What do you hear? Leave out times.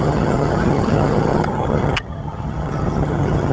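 Steady outdoor rumble.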